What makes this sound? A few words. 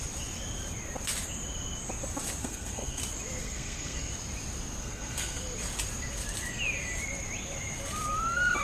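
rooster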